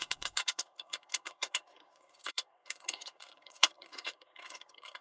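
Quick runs of light clicks and taps: wooden strips being set in a glue-up and bar clamps being tightened across them. The clicks come fast at first, then sparser.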